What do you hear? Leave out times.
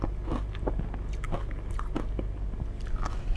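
Crunching and chewing of frozen matcha ice.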